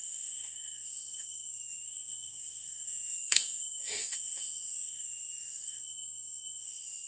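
Steady high-pitched insect chorus drones on without a break. About three seconds in there is a single sharp click, followed at once by a short falling note.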